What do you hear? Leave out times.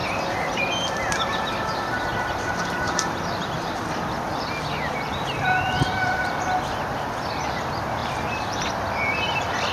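Newly hatched swan cygnets peeping: many short, high chirps scattered throughout.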